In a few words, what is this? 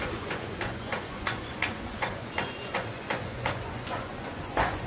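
ticking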